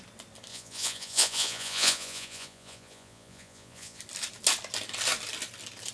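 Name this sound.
card pack wrapper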